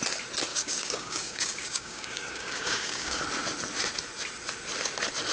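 Handling noise of a soft nylon pistol case being opened and a compact pistol lifted out of it: fabric rustling with scattered sharp clicks and taps.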